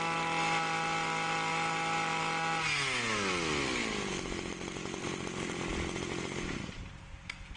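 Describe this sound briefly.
Mitsubishi T130 brush cutter's small 23cc two-stroke engine revved and held at high speed.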